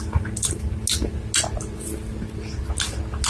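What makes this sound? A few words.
chewing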